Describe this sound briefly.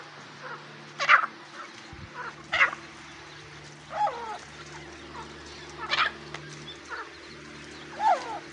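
Irani teetar francolins (hen and chicks) calling.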